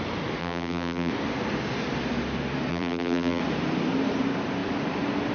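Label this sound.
road traffic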